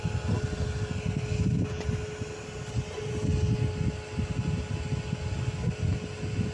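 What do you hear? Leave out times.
Atomstack A5 Pro diode laser engraver running an engraving job: a steady fan hum over a low, uneven noise of moving air, swelling briefly a few times.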